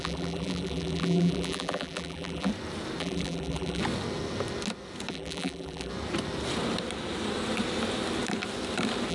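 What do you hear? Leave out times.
Honeybees buzzing in a steady hum around an open beehive.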